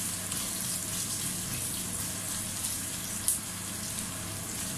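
Sliced onions sizzling in hot oil in a stainless steel pot, a steady hiss, with a single sharp knock about three and a half seconds in.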